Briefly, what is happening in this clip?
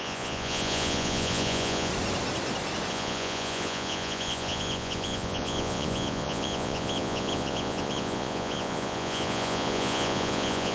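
Outdoor nature ambience: a steady rushing noise like wind or surf that swells and eases.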